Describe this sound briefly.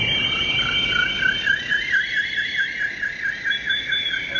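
A chorus of several birds calling at once.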